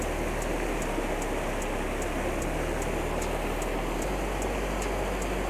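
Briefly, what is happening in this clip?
Creek water rushing over rocks in a small riffle: a steady, even hiss.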